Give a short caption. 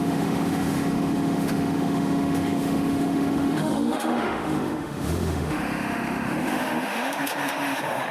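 Several cars' engines revved from behind at the exhaust, one short clip after another. Each engine idles between quick blips, its pitch rising and falling with every rev, and the sound changes abruptly a few times as one car gives way to the next.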